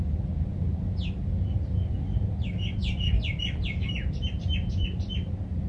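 A songbird singing: from about a second in, a quick run of high, downward-sliding chirps that lasts about four seconds, with a few short notes near the end. A low steady rumble lies underneath.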